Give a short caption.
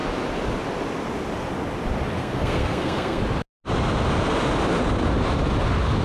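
Sea waves washing on the shore, with wind buffeting the microphone in a steady low rumble.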